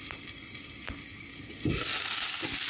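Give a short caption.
Breaded chops frying in oil in a pan: a faint sizzle with two sharp clicks while the glass lid is on.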